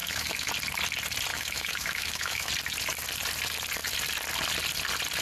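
Small gourami (cá sặc) deep-frying in hot oil in an aluminium wok: a steady, dense crackling sizzle as the fish crisp.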